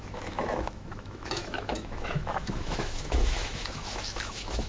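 Soft rustling and small clicks of a paper tissue rubbed over a hand, with a low thump about three seconds in.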